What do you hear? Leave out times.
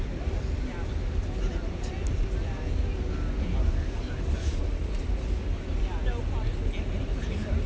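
A subway train running, heard from inside the car: a steady low rumble with faint passenger voices.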